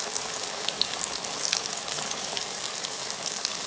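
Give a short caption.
Breaded chicken tenders deep-frying in a pan of hot oil: a steady sizzle with crackling pops.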